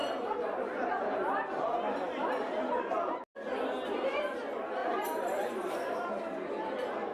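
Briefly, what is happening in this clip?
Crowd chatter: many people talking at once in a large hall, a dense, indistinct babble of voices.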